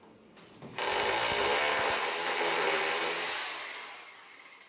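Corded electric drill running at full speed, starting suddenly about a second in and holding for about two and a half seconds, then winding down.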